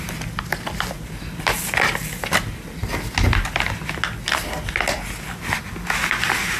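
A clear plastic zip-lock bag crinkling as hands handle it: scattered sharp crackles and clicks, with a soft low thump about three seconds in.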